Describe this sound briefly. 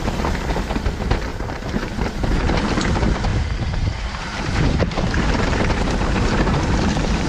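Wind buffeting the microphone over the clatter and rattle of a mountain bike descending a rough trail at speed, with frequent knocks over bumps.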